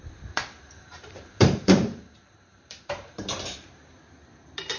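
A run of short knocks and clatters from a metal saucepan and kitchen things being picked up and set down. The two loudest knocks come close together about two seconds in.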